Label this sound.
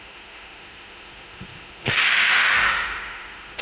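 rifle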